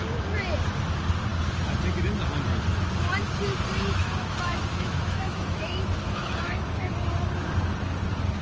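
Freight train of tank cars rolling past at steady speed, a continuous low rumble with no let-up.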